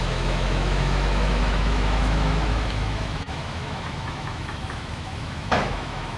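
Low, steady engine rumble of a motor vehicle, cutting off abruptly about halfway through. A steady hiss follows, with one short, sharp sound near the end.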